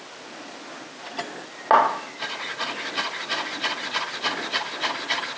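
A chef's knife slicing soaked kombu on a plastic cutting board: a single sharp knock about one and a half seconds in, then a quick even run of faint cutting strokes, about five a second, as the kelp is cut into thin slices.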